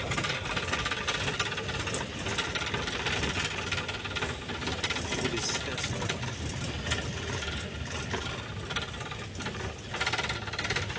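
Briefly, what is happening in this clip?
A vehicle engine running, with rattling, while the vehicle is on the move.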